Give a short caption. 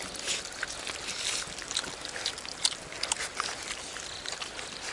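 Dogs eating grilled fish off the bone at close range: irregular wet chewing, licking and smacking with sharp little clicks of teeth on bone.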